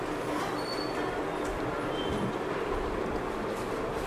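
Steady, even rushing background noise with no clear rhythm or pitch.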